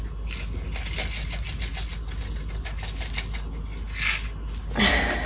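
Hands at work sowing onion seeds: a run of small, quick clicks and ticks, then two short rustles near the end, the second louder.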